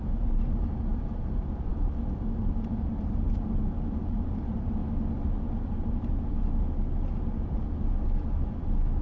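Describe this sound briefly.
Engine drone and tyre and road noise inside a car's cabin, driving at a steady speed.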